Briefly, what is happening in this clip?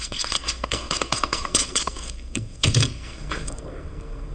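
Wooden craft sticks scraping and clicking against the inside of a paper cup while stirring two-part urethane resin: a quick, irregular run of scrapes and ticks.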